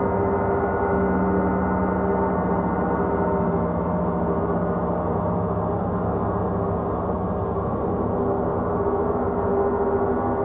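Large gongs played with mallets in a gong bath: a steady, sustained wash of many overlapping ringing tones with no sharp strikes. A lower tone swells about a second in and fades again near the end.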